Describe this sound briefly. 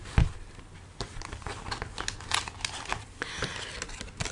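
Close-miked crinkling and rustling of a Bee's Wrap beeswax-wrap package being handled, made of scattered small crackles.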